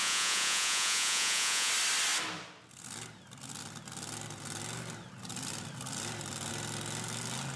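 Mini rod pulling tractor's engine at full throttle, cut back abruptly about two seconds in as the pull ends, then running at lower revs with uneven blips of the throttle.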